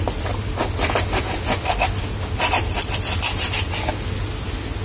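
Kitchen knife sawing through a crisp baked puff-pastry crust topped with crunchy almonds and sugar: faint, irregular crackling and scraping.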